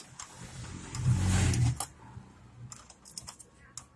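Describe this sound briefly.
Scattered small clicks and taps of metal stove fittings being handled as the gas pipe's nipple is worked loose from the burner's ignition unit.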